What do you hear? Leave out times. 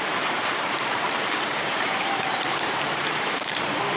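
Steady rushing of flowing river water.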